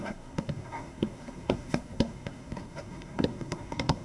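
Fingernails and fingertips tapping and scratching on a wooden tabletop: soft, irregular taps a few times a second, with light scratching in the first half second.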